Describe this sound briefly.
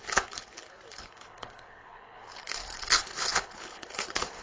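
Foil wrappers of 2018 Panini Prizm football card packs being torn open and crinkled by hand, one pack after another.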